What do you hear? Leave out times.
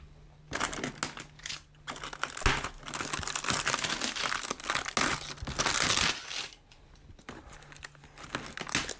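Plastic shrink wrap being torn off a hard plastic tool case, crinkling and tearing in irregular bursts.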